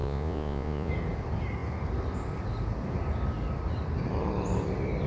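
Outdoor background noise, a steady low rumble, with faint scattered bird chirps.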